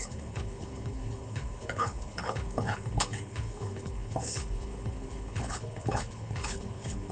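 Spatula scraping and clinking against a stainless steel frying pan, scooping fried peanuts and anchovies out into a bowl in a run of short, irregular scrapes.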